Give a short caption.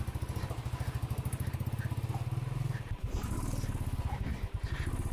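Motorcycle engine running under load on a rough off-road climb, with a steady pulsing beat.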